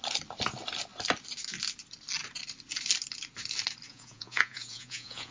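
Handling noise as a thin fabric desert-camouflage jacket is worked onto a 12-inch plastic doll: soft cloth rustling with scattered small plastic clicks and taps.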